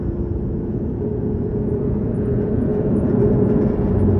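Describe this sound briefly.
Inside a car's cabin at expressway speed.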